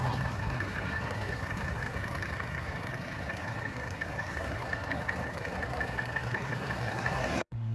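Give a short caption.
Mercedes 300TD's five-cylinder turbo-diesel idling with a fine, even ticking, mixed with passing highway traffic and wind.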